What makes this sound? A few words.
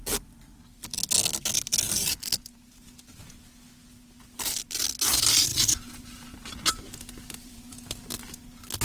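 fabric handling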